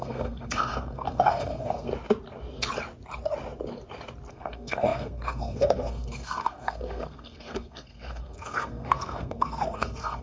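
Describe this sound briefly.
Chewing a mouthful of powdery, slushy ice: a run of irregular soft crunches with a few brief pauses.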